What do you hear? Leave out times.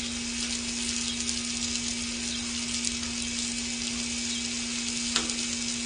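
Raw sausage patties sizzling on a hot steel Blackstone flat-top griddle as more are laid down by hand, a steady crackling hiss. A steady low hum runs underneath.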